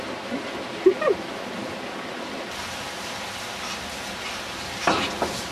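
Steady rushing noise like running water, with a short rising cry about a second in and a brief louder burst near the end.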